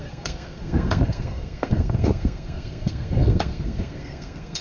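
Heavy butcher's chopper striking goat meat and bone on a wooden log chopping block: a series of sharp chops, roughly one a second, with duller thuds into the block.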